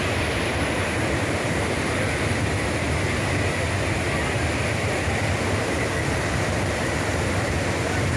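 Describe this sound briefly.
A large waterfall in full flow: a steady, loud rush of falling water.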